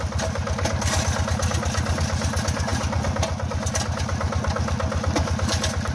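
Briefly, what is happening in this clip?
Single-cylinder diesel engine of a Yanmar two-wheel hand tractor running steadily with a fast, even chugging, under load while it drags a comb leveller through flooded paddy mud to smooth the ploughed soil.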